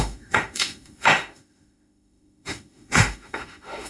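A knife chopping down through watermelon slices set with jello and striking a wooden end-grain cutting board. There are several short, sharp chops, with a pause of about a second near the middle.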